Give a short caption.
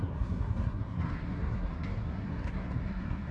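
Busy street ambience.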